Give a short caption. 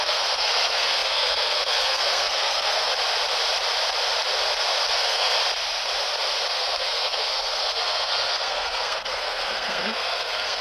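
P-SB11 spirit box sweeping through radio stations, giving a loud, steady hiss of static.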